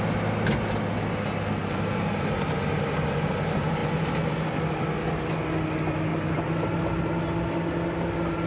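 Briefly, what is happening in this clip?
Caterpillar crawler bulldozer's diesel engine running steadily under load as it works and tracks over dirt, with a fine clatter from the steel tracks.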